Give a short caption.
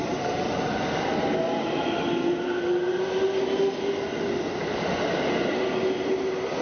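JR Central 313 series electric multiple unit accelerating away: its inverter-driven traction motors whine in several tones rising in pitch, over the rumble of wheels on rail.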